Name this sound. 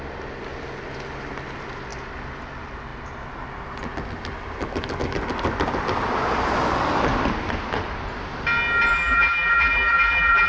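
crossing bell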